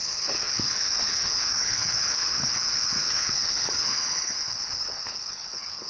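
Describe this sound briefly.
Steady high-pitched insect chorus in the trees.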